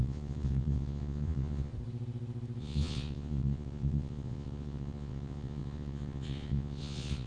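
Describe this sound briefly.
Steady electrical hum with a buzzing series of overtones, typical of mains hum in a church sound system, with a few faint rustles and handling noises from the handheld microphone.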